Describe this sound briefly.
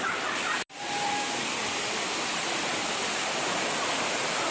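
Waterfall pouring over a rock overhang and splashing onto rocks and a shallow pool: a steady rushing hiss.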